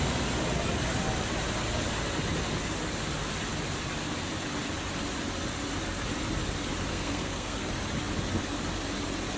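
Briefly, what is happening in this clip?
Motorbike ride.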